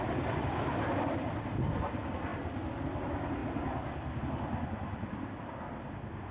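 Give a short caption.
A train running through the station.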